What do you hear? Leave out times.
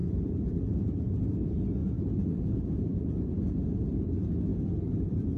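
Steady, loud low rumble inside the cabin of a Boeing 737-800 as it rolls along the runway, made up of its CFM56 jet engines and the wheels on the concrete.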